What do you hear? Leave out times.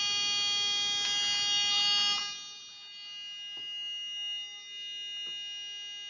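Electrical buzz from a vintage Smiths sensitive altimeter as its sensor circuit is powered with 26 V AC, which also drives the warning flag and, the owner suspects, the servo motor's primary. The buzz comes in short bursts a few times as power is applied.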